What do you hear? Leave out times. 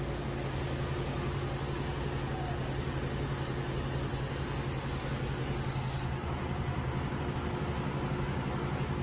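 Kawasaki Ninja 400 parallel-twin engine on a chassis dyno, its revs rising through a run.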